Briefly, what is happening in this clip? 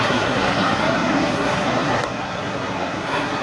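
Semi truck's diesel engine running steadily as the tractor-trailer pulls slowly away.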